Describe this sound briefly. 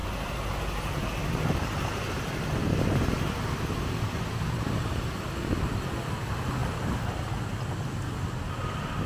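Street traffic.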